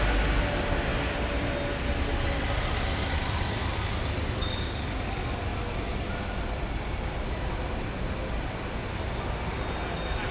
Cancha de Baloncesto los Alpes, Esquina Carrera, Cl., Belén, Medellín, Antioquia, Colombia - Parque Nocturno
Se escucha los grillos, personas hablando, el sonido de bus, personas aplaudiendo. Se escucha un motor y un objeto caerse.